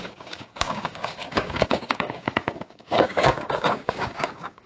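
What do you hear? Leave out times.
Cardboard packaging being handled and pulled apart by hand: rustling and scraping with sharp clicks throughout.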